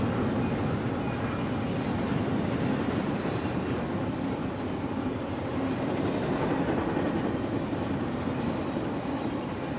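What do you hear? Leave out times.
BNSF intermodal train's locomotive horn sounds three blasts.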